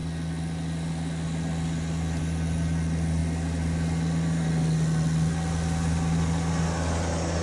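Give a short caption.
Kubota BX1870 sub-compact tractor's three-cylinder diesel engine running steadily while plowing.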